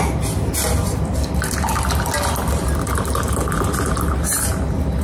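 Hot tea trickling from a steel saucepan through a small mesh strainer into ceramic mugs. A single sharp clink comes near the end.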